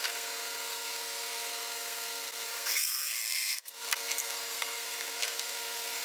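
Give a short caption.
Reciprocating saw cutting through 3/8-inch steel threaded rod held in a wooden jig.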